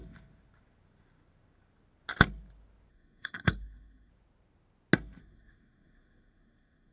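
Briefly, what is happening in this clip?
Aerial firework shells bursting overhead.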